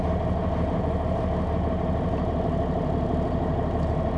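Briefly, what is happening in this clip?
Caterpillar C9 ACERT straight-six diesel engine of a 2003 Neoplan AN459 articulated transit bus running steadily, a low drone with a steady whine over it, holding the same level and pitch throughout.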